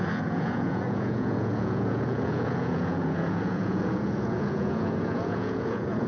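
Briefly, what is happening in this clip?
A pack of BriSCA F1 stock cars racing round the oval, their big V8 engines running together in many overlapping, repeatedly rising engine notes as the cars accelerate.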